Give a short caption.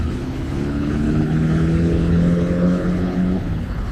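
Town-centre street traffic: motor vehicles passing close by over a steady traffic hum.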